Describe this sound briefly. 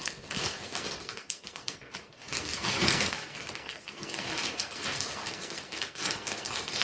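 Plastic poly mailer bag crinkling and rustling in irregular bursts as it is pulled and torn open by hand.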